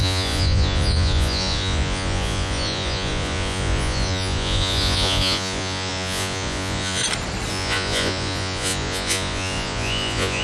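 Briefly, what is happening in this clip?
Songbirds singing in a forest: short rising notes in quick groups of three or four, and high trills.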